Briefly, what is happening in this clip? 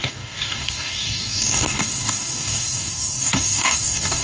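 Machete blade chopping into soil and roots to dig out a wild tuber: a series of sharp, irregular strikes.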